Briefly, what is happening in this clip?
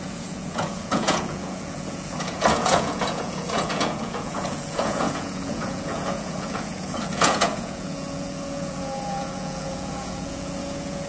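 Large Sany crawler excavator's diesel engine running steadily under load. Over it come irregular knocks and clatter as the bucket digs and soil and stones drop into the steel dump truck bed.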